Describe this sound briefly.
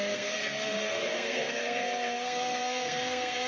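Chainsaw engine revved again and again.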